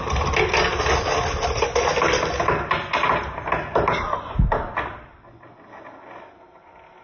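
Small parts of a Rube Goldberg machine clattering as they run, a steady string of clicks and knocks that dies away about four and a half seconds in.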